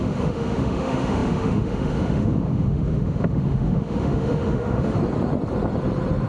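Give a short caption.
Wind rushing over the microphone during a ride on a Begode Master electric unicycle.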